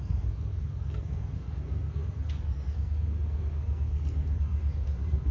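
Steady low rumble of engine machinery running, with a few faint high chirps over it.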